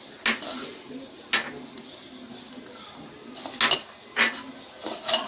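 Boiled potato being mashed by hand in a ceramic bowl: a handful of sharp, irregular clinks and knocks against the bowl, one of them doubled, with soft squashing between.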